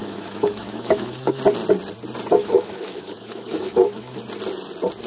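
Cordless battery-powered mower running while cutting grass, its motor humming faintly under irregular short knocks and clatters as it works.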